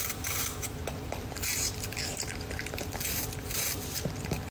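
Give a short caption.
A dachshund biting and chewing food from a hand.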